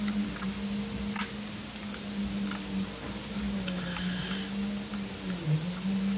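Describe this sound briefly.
Small clicks and ticks of toy robot parts being handled and fitted by hand during reassembly.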